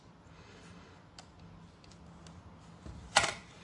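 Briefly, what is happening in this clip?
Plastic Lego Technic parts of a rubber-band gun mechanism clicking as it is handled.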